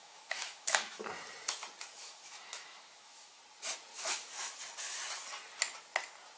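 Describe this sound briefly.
Hands handling wiring and small plastic plugs on a multirotor's frame: scattered light clicks and rustling, with a few sharper ticks.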